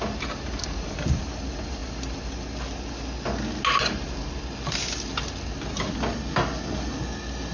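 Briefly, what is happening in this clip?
Chicken wings sizzling faintly in a baking pan in a hot oven.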